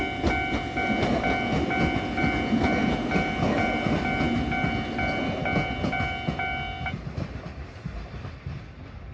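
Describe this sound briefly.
A two-car Kotoden 1080-series electric train passes over a level crossing, its wheels clacking over the rail joints, while the crossing alarm sounds a steady tone.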